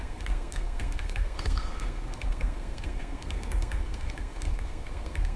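Stylus clicking and tapping on a tablet screen while handwriting, a quick irregular run of light clicks over a low hum.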